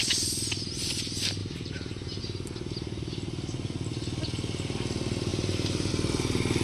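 Small motorcycle engine running as the bike rides closer along the road, getting steadily louder. A few brief scratchy noises come in the first second and a half.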